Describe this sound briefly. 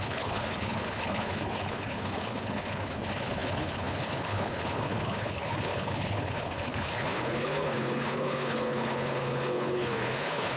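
1957 Chevrolet drag car's engine running hard at high revs through a burnout, a dense roar.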